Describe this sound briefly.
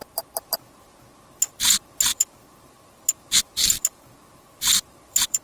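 Close-up handling sounds of eyeshadow being repaired.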